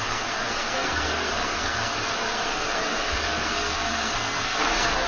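Robot vacuum cleaner running: the steady whir of its suction fan.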